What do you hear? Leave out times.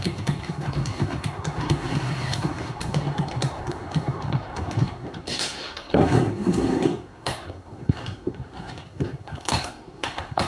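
Scattered clicks and knocks of wooden legs and small plastic fittings being handled and fitted together while a baby changing table is assembled.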